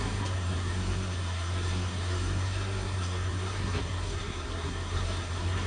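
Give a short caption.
Hydraulic excavator's diesel engine running steadily with a low hum, with a few sharp knocks scattered through it.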